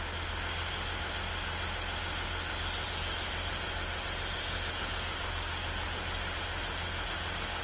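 Diesel engine idling: a steady low hum with an even hiss over it, unchanging throughout.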